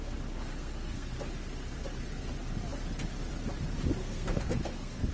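Wind rumbling and buffeting on a phone microphone, an uneven low rumble that swells and dips.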